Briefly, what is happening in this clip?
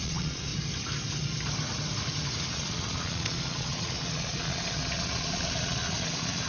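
Steady hiss of running water with a knife blade scraping along the wet, slimy skin of a kue (longtooth grouper), clearing its slime and fine scales, over a low kitchen hum.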